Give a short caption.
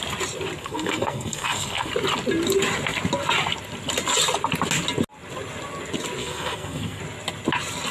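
Raw chicken pieces being mixed and squeezed by hand with spice powder in a pot: irregular wet squelching and slapping of the meat, with sharp clicks now and then.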